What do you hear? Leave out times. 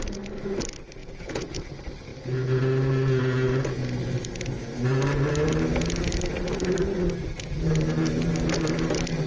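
24 V 450 W electric go-kart motor whining under drive, its pitch shifting up and down with speed, with frequent clicks and knocks from the kart running over rough ground.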